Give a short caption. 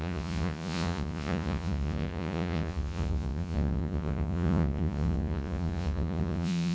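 Six-rotor multicopter's electric motors and propellers humming steadily, heard up close from on board.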